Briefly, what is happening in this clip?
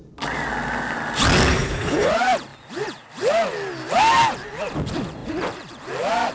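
FPV quadcopter's electric motors and propellers, heard through its onboard camera.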